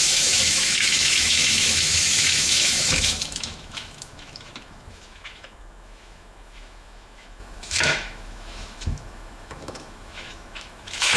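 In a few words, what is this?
water tap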